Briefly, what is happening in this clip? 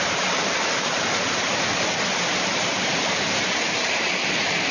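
Waterfall: white water pouring down a rock slope and churning over boulders, a loud, steady rush.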